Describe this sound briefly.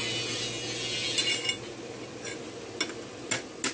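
Hand hammer striking a small metal piece on a bench anvil.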